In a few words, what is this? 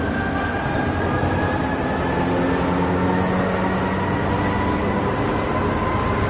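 freight train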